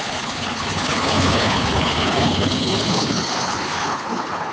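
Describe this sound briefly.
Classic sports cars pulling away one after another.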